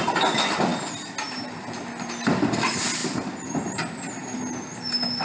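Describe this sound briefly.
CNG Mack/McNeilus rear-loader garbage truck running at the curb, its engine pitch rising and falling, while recycling bins are dumped into the hopper with a series of sharp bangs and clatters.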